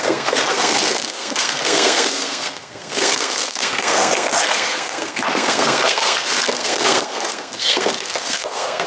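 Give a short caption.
Old aircraft fabric covering being peeled and torn off a wooden biplane wing, pulling free where it was glued with Poly-Fiber adhesive.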